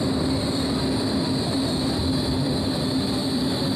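CRH5 high-speed electric train pulling in alongside the platform: a steady rushing with a high, even whine and a lower steady hum.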